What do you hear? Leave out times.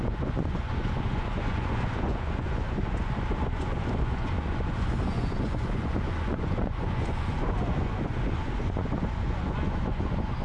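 Wind buffeting the microphone of an onboard camera on a racing bicycle at speed: a steady low rumble.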